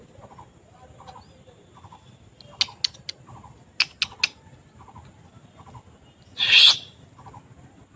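Animal sounds in a tree canopy: a faint chirping call repeating about twice a second, two quick runs of three sharp clicks about a third of the way in, and one short harsh, hissy screech near the end, the loudest sound.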